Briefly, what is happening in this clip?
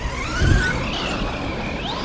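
Electric motors of large RC monster trucks whining, their pitch rising and falling with throttle, over tyre and wind noise.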